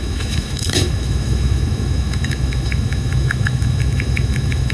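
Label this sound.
squeeze bottle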